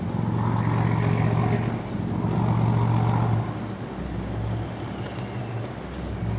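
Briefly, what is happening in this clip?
Small fishing boat's engine running at low speed.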